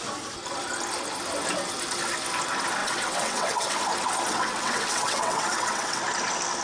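Water running into a water heater tank as the supply valve is reopened after an anode rod replacement, a steady rushing hiss as the tank refills.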